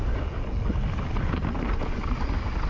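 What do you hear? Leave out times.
Transition Spire 29er mountain bike descending a dry, loose dirt trail at speed: tyres rolling and skittering over the loose surface, with constant small knocks and rattles from the bike, under steady wind noise on the helmet or chest camera's microphone.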